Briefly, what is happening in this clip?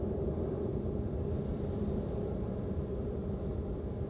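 Freight train rolling slowly through the rail yard: a steady low rumble with a faint hum.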